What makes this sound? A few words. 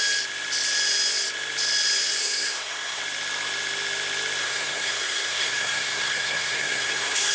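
grinder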